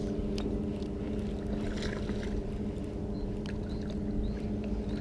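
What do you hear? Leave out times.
A baitcasting reel being cranked as a small largemouth bass is fought in to the bank.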